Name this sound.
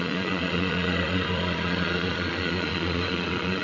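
combine harvester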